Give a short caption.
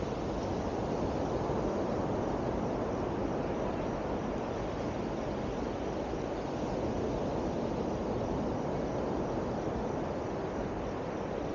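Steady outdoor rushing ambience of wind and surf, swelling gently and easing with no distinct events.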